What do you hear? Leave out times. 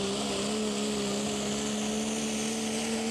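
Turbocharged diesel pickup engine at full throttle pulling a sled.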